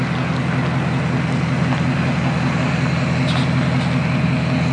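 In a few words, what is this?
truck engine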